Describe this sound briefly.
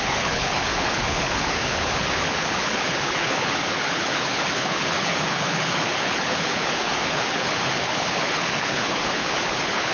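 Steady rushing of a stream's water running over stones.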